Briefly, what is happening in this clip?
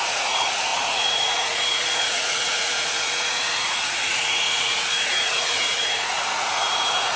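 Revlon One-Step Volumizer hot-air brush running on wet hair: a steady rushing blow with a thin high whine, the rush shifting as the brush is worked through the hair.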